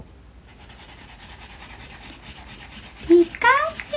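A pen scribbling rapidly on paper in quick back-and-forth strokes, filling in an area of a drawing. Near the end a young woman's voice cuts in with a short hum and then a rising vocal sound, louder than the scribbling.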